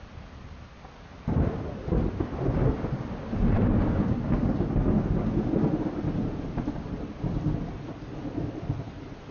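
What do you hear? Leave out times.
Thunderstorm with steady rain.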